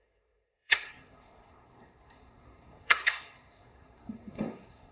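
Sharp plastic clacks as a dog bites and yanks at a plastic bottle cap tied on a string: one loud clack just under a second in, a quick pair about three seconds in, and a looser cluster of softer knocks near the end.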